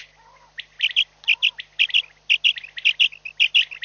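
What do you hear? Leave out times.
Common quail calling: a long series of short, sharp notes repeated again and again.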